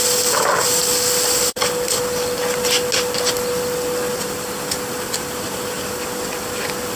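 Light clicks and taps of a plastic spatula and wooden chopsticks against a nonstick frying pan and a plate as pan-fried corn cakes are lifted out, with a brief louder sound about half a second in. A steady faint hum runs underneath.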